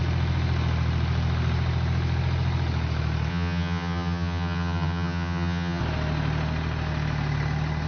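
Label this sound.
tractor engine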